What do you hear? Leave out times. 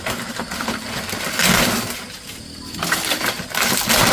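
Palm fronds rustling and crackling as they are handled and laid on a roof.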